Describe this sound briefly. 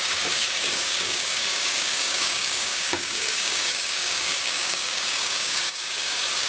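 Chopped red and green bell peppers and onion sizzling in a hot non-stick wok while a spatula stirs them, with a few light knocks and scrapes of the spatula against the pan.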